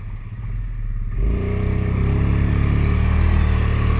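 1998 Yamaha Grizzly 600 ATV's single-cylinder engine, running low for the first second or so, then throttled up about one and a half seconds in and running steadily as the quad pulls through mud and water.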